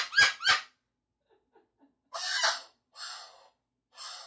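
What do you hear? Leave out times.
Cockatoo calling.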